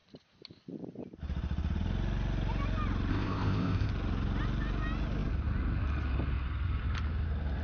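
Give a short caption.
Motorcycle riding at a steady cruise.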